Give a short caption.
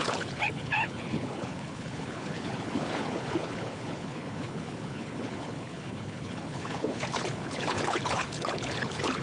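Water splashing in several loud bursts over a steady wash of lagoon water and wind. These are young Laysan albatrosses skidding onto the water and running across it to take off.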